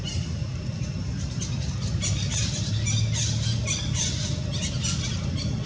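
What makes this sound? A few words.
animal call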